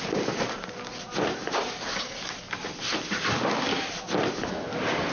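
A series of sharp knocks, about six spread over a few seconds and unevenly spaced, over a steady background hiss.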